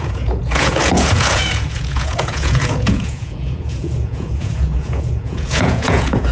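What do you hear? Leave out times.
Kitchen knife chopping cabbage on a wooden cutting board: runs of quick, sharp strikes with pauses between. A rooster crows in the background.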